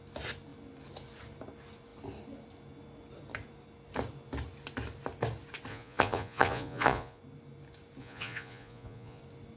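Steel spoon stirring and scraping a thick flour, semolina and milk batter in a stainless steel bowl: irregular scrapes and clicks of metal on metal, busiest about three and a half to six and a half seconds in.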